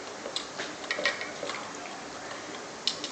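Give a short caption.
Small dog licking out a stainless steel food bowl: irregular light clicks and clinks of tongue and teeth on the metal.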